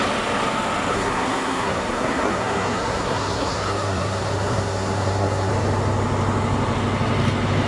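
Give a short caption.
Class 43 HST diesel power car pulling an InterCity 125 away from the platform: a low, steady engine drone under the rumble of the Mark 3 coaches rolling past.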